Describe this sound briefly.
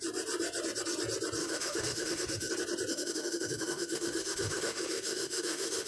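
Pencil scratching on paper while shading a drawing: a few faint, scattered strokes.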